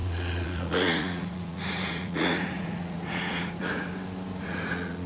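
A person breathing heavily close to the microphone, a slow in-and-out rhythm about every second and a half, catching his breath after hiking through overgrown brush.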